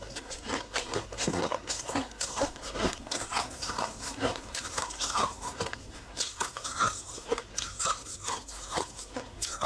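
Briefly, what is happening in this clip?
Frozen buckwheat ice being bitten and crunched between the teeth close to the microphone.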